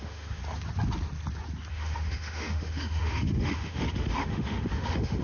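Dogs wrestling in play, giving short, irregular growls and yips that are busiest about three to four seconds in.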